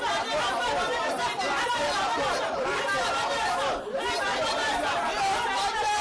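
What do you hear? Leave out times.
A man and a woman praying aloud at the same time, their voices overlapping, loud and without a pause.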